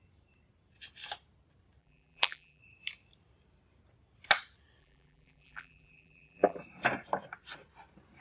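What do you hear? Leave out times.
Cherry veneer edge banding being trimmed by hand along a board's edge: a scatter of sharp cracks and scrapes.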